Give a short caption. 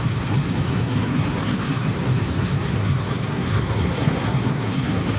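Burrell steam traction engine under way on a road, heard from on board: a steady, continuous mix of engine working and running noise.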